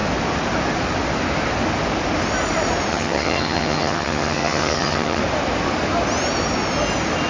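Steady roar of a white-water mountain river rushing over boulders. Several short high-pitched sounds come over it from about two to six and a half seconds in.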